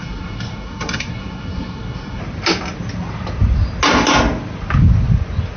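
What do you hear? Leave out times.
Scattered clicks and knocks of tools and parts being handled while working on a small ATV.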